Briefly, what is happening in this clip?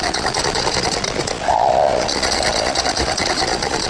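Hand-drill fire-making: a dry plant-stalk spindle twirled between the palms grinds in the notch of a wooden hearth board with a fast, rapid rasping, working to build an ember.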